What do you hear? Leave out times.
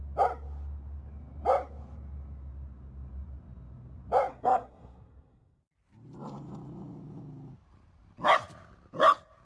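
Two leashed dogs barking in turn: the first gives about five sharp single barks.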